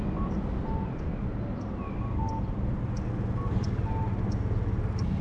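Steady low rumble of road traffic and wind noise on a moving bicycle's microphone, with a few short, faint high chirps over it.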